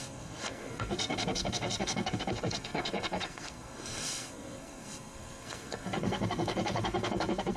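A coin scratching the coating off an instant lottery scratch ticket in two runs of rapid strokes, the second starting about five and a half seconds in.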